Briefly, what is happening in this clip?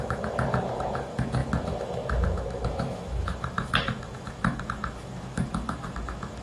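Coloured pencil scratching on paper in short, quick strokes as small circles and dots are drawn, giving faint runs of rapid ticks.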